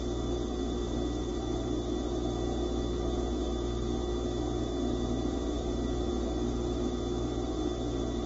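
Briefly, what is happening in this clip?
Steady low electrical hum with a faint hiss and a soft, regular pulsing low down: room tone, with no sound heard from the candle flame.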